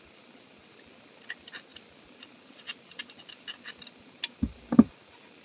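Small clicks and scratches of 3D-printed plastic crossbow parts and a rubber band being handled, then a sharp click followed by two dull thumps, the second the loudest.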